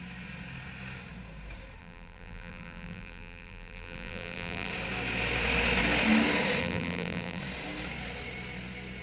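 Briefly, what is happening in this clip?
Deutz 6206 tractor's air-cooled four-cylinder diesel running under load as it mows with a Fella mower, passing by.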